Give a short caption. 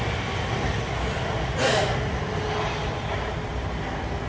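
Metro train running, heard from inside the passenger car.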